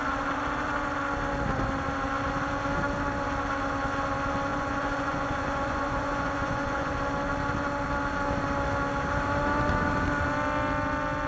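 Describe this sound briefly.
Walkera Scout X4 quadcopter's brushless motors and propellers whining steadily in flight, heard from its onboard camera, with wind rumbling on the microphone.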